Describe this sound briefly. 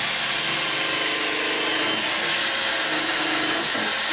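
Corded handheld power tool running continuously with a strong hiss, worked against the steel bed rail of a Ford F250 pickup to clean off rust.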